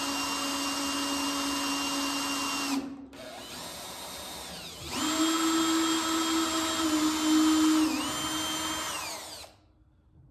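Cordless drill boring a 3/32-inch pilot hole down into the top of a seized VW Beetle door hinge pin. The motor runs steadily, lets off about three seconds in and runs slower and quieter for a couple of seconds, then comes back to full speed. It dips in pitch twice under load and winds down to a stop about nine and a half seconds in.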